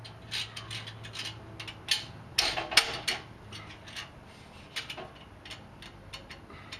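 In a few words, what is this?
ratchet wrench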